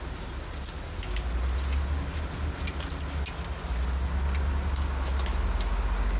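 A few light clicks and jingles of lead rope and halter hardware being handled, over a low rumble of wind on the microphone that grows stronger in the second half.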